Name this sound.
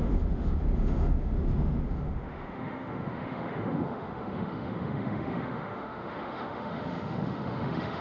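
jet airliner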